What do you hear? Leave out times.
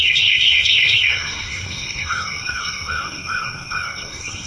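Outdoor field sound.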